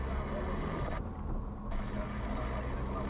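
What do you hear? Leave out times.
Car driving along a paved road, heard from inside the cabin: steady low rumble of engine and tyre noise.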